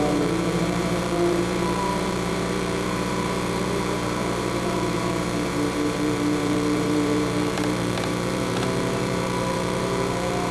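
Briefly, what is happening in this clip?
A steady electrical hum with faint held tones swelling and fading, and a few faint taps.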